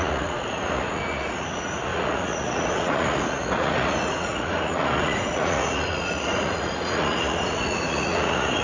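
Bilevel passenger cars rolling across a steel truss bridge. Their wheels knock over a rail joint in sharp pairs of clacks, one pair about two and a half seconds in and another about four and a half seconds in. A faint high wheel squeal wavers over the steady rumble.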